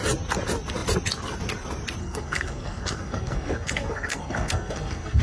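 A person chewing a mouthful of food close to the microphone: irregular wet clicks and crunches, a few each second.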